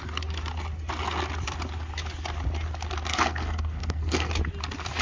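Clear plastic bag crinkling and plastic Trackmaster toy trains clacking together as a hand rummages through the bag, with irregular clicks and rustles over a steady low hum.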